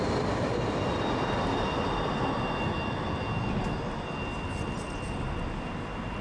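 Electric street tram running past on its rails: a steady rolling rumble that slowly fades, with a faint high whine in the middle.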